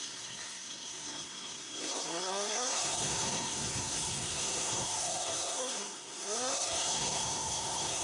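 3D-printed inline-three compressed-air engine running with a hiss of escaping air, revving up sharply about two seconds in to a high steady whine. It slows steeply about six seconds in, revs back up, and starts winding down at the end.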